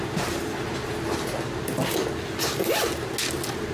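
Rummaging through diamond painting pens and supplies: scattered, irregular clicks, knocks and rustles of small items being picked up and moved.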